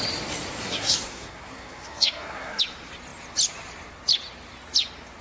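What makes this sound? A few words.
bird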